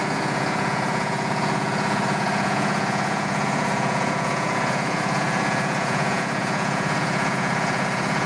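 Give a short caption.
Yanmar TF 300 single-cylinder diesel engine running steadily under load, driving a YMM 20 rice mill and its grain elevator.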